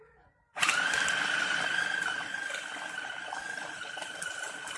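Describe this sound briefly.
Electric food chopper motor running with a steady high whine while its blades grind chicken into meatball paste.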